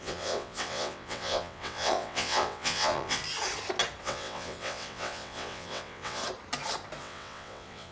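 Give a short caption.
Metal spatula scraping around the bottom of a metal kadai while stirring a thickening milk and milk-powder mixture, kept moving so it doesn't stick as it cooks down toward mawa.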